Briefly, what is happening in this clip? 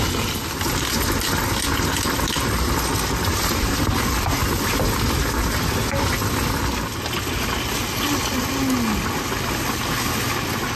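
Cherry tomatoes, shrimp and bacon frying in oil in a nonstick wok, giving a steady sizzle, while a wooden spatula stirs them and knocks against the pan in scattered sharp clicks.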